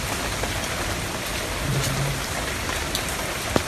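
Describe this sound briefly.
Steady rain falling on large tropical leaves and a paved garden path, with scattered drips and taps.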